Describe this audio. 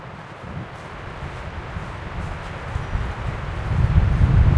Vent a Denia
Denia (Valencian Country) countryside field-recording summer wind.
Sound hunter from Valencia, Spain
field-recording, fire-crackers, trees, summer, countryside, nature, ambiance, pines, ambient, birds, Denia, chicharras, wind, ambience, windy, crickets, mediterranean